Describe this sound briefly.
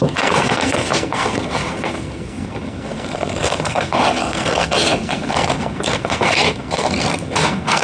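A hand-made paper bag being handled, folded and crinkled.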